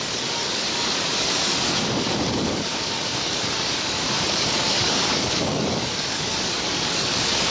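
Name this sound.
wind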